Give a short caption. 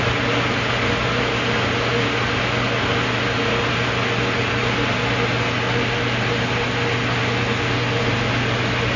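Steady low hum with an even hiss throughout: room tone, with nothing else happening.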